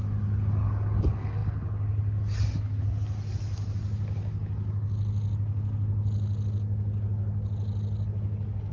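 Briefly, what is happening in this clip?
Domestic cat purring steadily at close range, the purr swelling and easing with each breath.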